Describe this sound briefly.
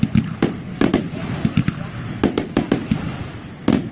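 Fireworks display.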